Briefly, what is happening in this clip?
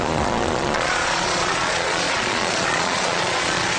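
Vermeer BC1000 drum brush chipper running steadily while chipping green branches: a steady engine drone under a dense hiss of wood being chipped and chips blown out of the discharge chute.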